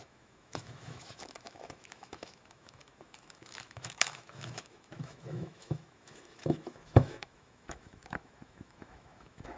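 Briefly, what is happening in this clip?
Clear plastic shrink-wrap being picked at with fingernails, torn and peeled off a cardboard box by hand: irregular crinkling with sharp crackles and ticks.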